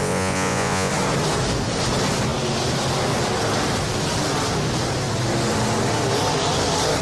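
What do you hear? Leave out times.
A pack of dirt-track modified race cars at racing speed, their V8 engines blending into one dense, steady wash of engine noise that rises and falls only slightly as the field circles the track.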